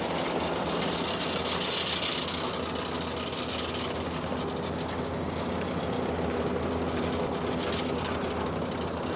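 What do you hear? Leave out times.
Heavy diesel road-paving machinery, an asphalt paver and a CAT tandem roller, running steadily at work: a loud, unbroken engine drone.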